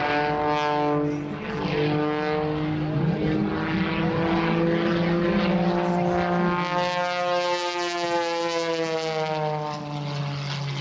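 Modified Pitts aerobatic biplane's piston engine and propeller at high power through aerobatics, the pitch swinging up and down. In the second half it sweeps down in a long fall as the plane passes by low.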